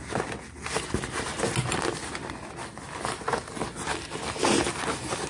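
Hands working the zipper and nylon fabric of an overstuffed padded art bag: rustling and crinkling with sharp clicks, the loudest about half a second and just over one and a half seconds in. The zip is being forced and won't close this way.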